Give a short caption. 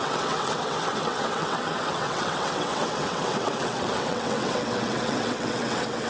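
Packer 750 horizontal grinder running while grinding wood, its diesel engine and grinding mill making a loud, steady mechanical din as the discharge conveyor throws out chips.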